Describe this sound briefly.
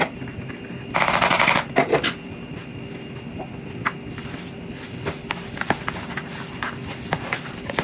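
Cooked rice tipped out of a glass bowl into a plastic bowl of raw ground meat.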